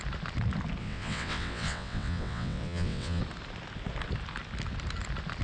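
Rain falling: a steady hiss with irregular sharp taps of individual drops.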